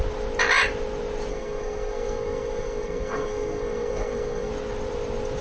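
A green parakeet squawks once, loudly, about half a second in, then gives a fainter call around three seconds in, over a steady low hum.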